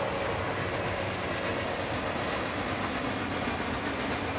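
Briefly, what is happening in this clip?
Union Pacific diesel freight locomotive passing close.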